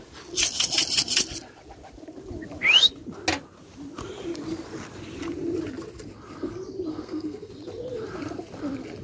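Domestic pigeons cooing on the loft, a run of low repeated coos from about four seconds in. Before that comes a brief rapid clatter about a second in, the loudest sound, and a short rising whistle about three seconds in.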